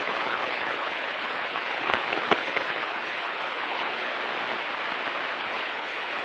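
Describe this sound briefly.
Steady cabin noise of a Cessna 172 Skyhawk in flight, an even rushing hiss of engine and airflow.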